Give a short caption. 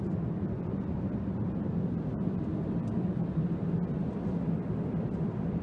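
Steady cabin noise of an Airbus A350-XWB airliner in flight: an even rushing roar of airflow and engines with a low drone underneath.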